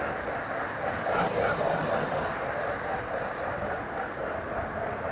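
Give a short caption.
Model electric train's motor and wheels running steadily along the track, heard close up from a car coupled behind the locomotive's tender.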